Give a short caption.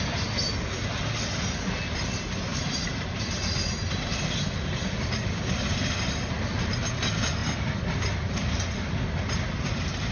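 Double-stack intermodal container train's well cars rolling past: a steady low rumble of steel wheels on rail, with scattered sharp clicks and brief high squeals.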